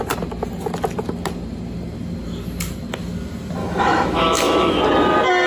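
A run of light clicks in the first second and a half. From about four seconds in, the onboard sound system of a Lionel O-gauge CSX diesel locomotive blows its horn: a steady chord of several tones that gets loudest near the end.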